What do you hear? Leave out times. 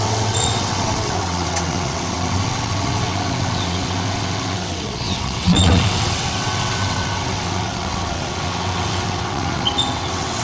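Liebherr L554 wheel loader's diesel engine running under load, its pitch rising and falling as the machine works, with a whining tone that glides up and down.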